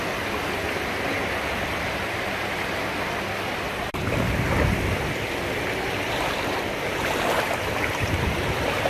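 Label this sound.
waves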